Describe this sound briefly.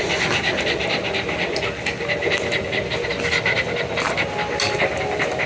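Mother puggle panting rapidly and evenly while nursing her puppies, faint.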